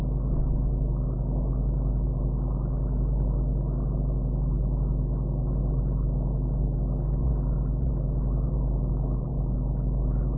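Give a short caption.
Steady low hum with no distinct events.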